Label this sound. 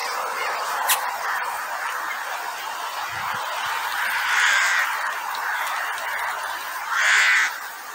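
bird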